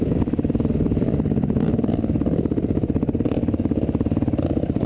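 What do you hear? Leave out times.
Dirt bike engine running hard, heard close from the rider's helmet camera.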